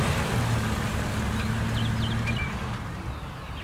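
Jeep Wrangler's engine running as it pulls in and slows to a stop, the hum fading and dropping off about three seconds in. A few short bird chirps come through in the middle.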